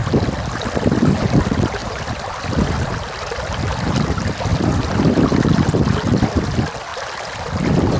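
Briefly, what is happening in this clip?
A small river running: a steady rush of water, with wind gusting on the microphone off and on as low rumbles.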